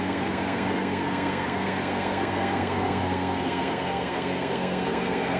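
Wheat thresher running steadily while it threshes: a loud, constant mechanical drone with a steady low hum under it.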